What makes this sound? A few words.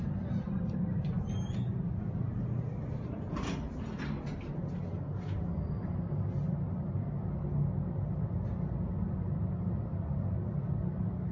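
elevator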